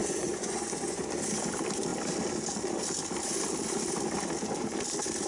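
Water at a slow boil bubbling steadily in a large pot around a plastic pail of honey, with the thick, partly crystallized honey being stirred.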